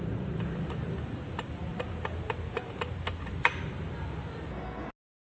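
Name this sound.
transmission gears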